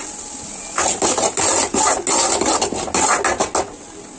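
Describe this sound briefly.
Hot oil sizzling in an aluminium kadai.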